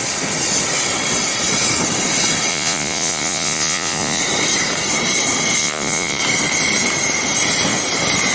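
A steady engine drone with a thin, steady high-pitched whine running through it. The whine grows stronger a little past halfway.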